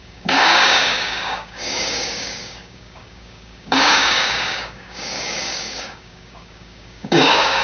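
A woman breathing hard through barbell overhead press reps: three sharp, forceful breaths about three seconds apart, each followed by a softer one. The last breath, near the end, is the loudest and starts with a brief strained voice.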